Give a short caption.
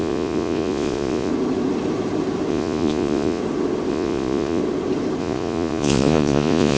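Car engine idling with a steady hum.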